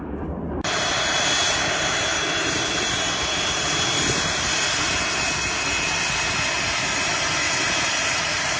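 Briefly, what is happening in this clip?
A US Marine Corps F/A-18 Hornet's twin jet engines as the fighter flies past low on approach.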